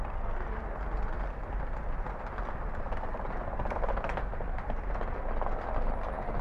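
Wind rushing over the microphone of a bike-mounted GoPro while riding, a loud, steady rumbling noise, with a burst of rattling clicks a little past three and a half seconds in.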